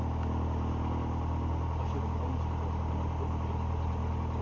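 Light aircraft's single propeller engine running steadily at idle, heard from inside the cabin as an even low drone.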